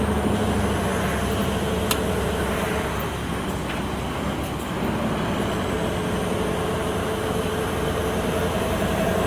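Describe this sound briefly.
Scania 164L's V8 diesel engine running under way, heard inside the cab as a steady low drone.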